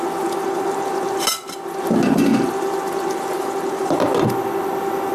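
Pots and pans being handled on a stove: a sharp click a little past a second in, a short clatter soon after, and a couple of knocks about three and a half seconds in, over a steady hum.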